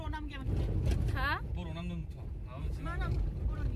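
People talking inside a moving car, over the steady low rumble of the engine and road.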